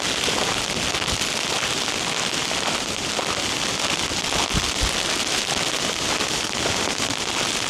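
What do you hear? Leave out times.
Light rain falling on an umbrella overhead: many irregular, sharp drop taps over a steady hiss of rain.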